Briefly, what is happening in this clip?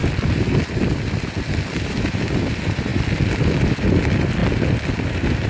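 Kickbike Cross Max kick scooter's tyres rolling over wet gravel roadbase: a steady crackling hiss, with low wind rumble on the microphone.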